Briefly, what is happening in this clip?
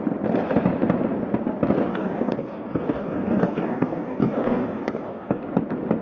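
Many fireworks going off at once: a dense, continuous rumble of distant bangs with frequent sharper cracks on top.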